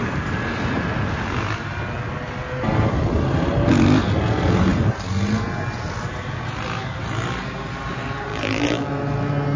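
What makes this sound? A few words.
dirt bike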